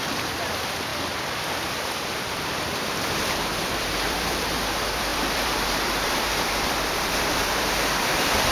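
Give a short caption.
Small waves washing against a rocky shoreline, mixed with wind on the microphone: a steady rush of noise that grows a little louder.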